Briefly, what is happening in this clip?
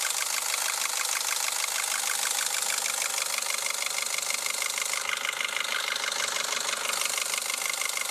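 Renault Laguna II's four-cylinder petrol engine idling steadily, heard from the open engine bay. A fast, even ticking and a steady high whine run over the idle.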